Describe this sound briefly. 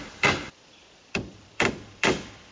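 Hammer driving nails into wood framing.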